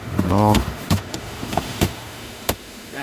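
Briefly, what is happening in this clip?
Plastic clicks and knocks as a car's fuse box trim cover is pushed into place and snapped shut.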